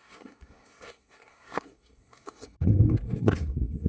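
Footsteps crunching on a dry gravel-and-dirt mountain trail, a few soft steps a second. About three seconds in, a loud, rough rumble of wind on the microphone starts suddenly and takes over, with the steps still heard under it.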